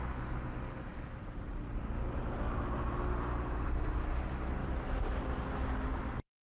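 Road traffic: buses and trucks driving past, engines running with tyre and road noise, growing slightly louder as a bus approaches. The sound cuts off suddenly near the end.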